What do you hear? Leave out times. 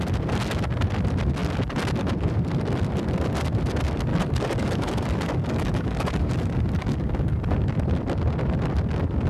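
Heavy wind buffeting on the microphone of a camera mounted on a moving motorcycle at road speed, with the bike's engine and road noise blended underneath.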